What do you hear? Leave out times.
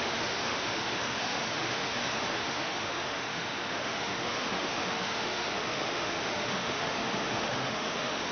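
Hydro-Chem Systems automatic touchless truck wash spraying high-pressure water from its nozzles: a steady, rushing hiss of spray with no let-up.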